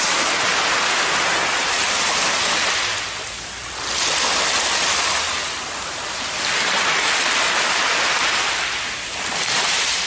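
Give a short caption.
Small surf washing up a sandy beach: a rushing hiss that swells and falls back in four or five surges.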